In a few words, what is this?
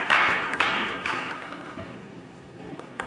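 applause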